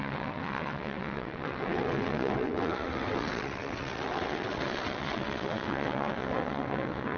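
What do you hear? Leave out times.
Engine noise of a single-engine F-16 fighter jet flying an aerobatic display.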